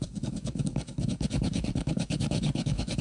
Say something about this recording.
This is the sound of scratching a paper